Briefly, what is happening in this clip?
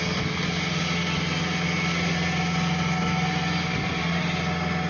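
Kubota crawler combine harvester's diesel engine running steadily as the machine drives on its tracks out of a flooded rice paddy and up the bank.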